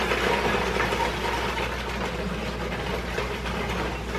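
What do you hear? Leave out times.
Styrofoam packing peanuts pouring and tumbling out of a tipped cardboard shipping box into another box: a continuous rustling patter.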